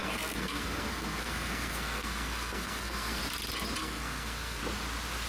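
Ratchet wrench clicking in a few short bursts as the engine mounting bolts on a riding mower are tightened, over a steady low hum.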